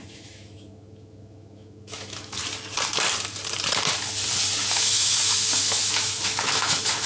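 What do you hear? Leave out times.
A bag of sugar crinkling and rustling as it is picked up, opened and tipped, with sugar pouring into a bowl of eggs.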